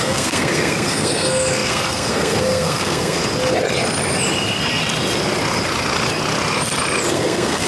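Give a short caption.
A bird's very high-pitched call.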